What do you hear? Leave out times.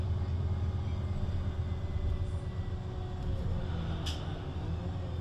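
VDL Citea LLE 120 city bus's diesel engine idling, heard from inside the passenger cabin while the bus stands still.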